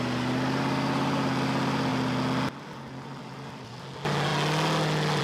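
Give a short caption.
V8 Land Rover Discovery crawling up a rocky climb on a winch line: a loud, steady, pitched mechanical drone of the driveline under load, wavering a little in pitch.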